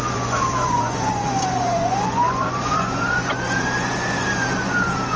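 Fire department siren on a slow wail, one tone rising and falling over several seconds, over the steady low drone of the vehicle on the road. It signals an emergency run to a possible working fire.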